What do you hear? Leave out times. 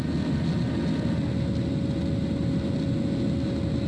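Cabin noise of a Boeing 737 airliner climbing after takeoff: the steady rumble of its jet engines and the airflow, heard from a window seat over the wing.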